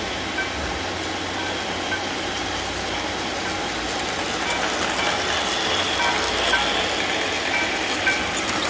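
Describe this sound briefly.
Model passenger train running on the layout track: a steady rumble of the cars' wheels on the rails.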